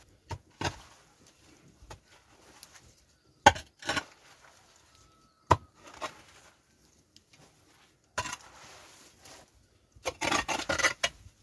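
Wooden-handled metal hoe knocking and scraping across a dung-and-straw shed floor: a few sharp knocks in the first half, then longer rasping scrapes in the second half.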